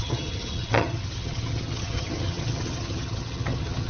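Butter sizzling under grilled sandwiches toasting on a non-stick tawa. A single knock about a second in as a wooden spatula turns a sandwich over on the pan.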